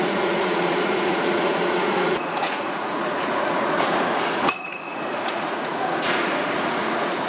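Loud steady machine and shop noise, which changes about two seconds in to a hissing noise broken by two sharp metal clanks that ring on briefly, about four and seven seconds in: racks of hot-forged steel connecting rods being handled at a steaming quench tank.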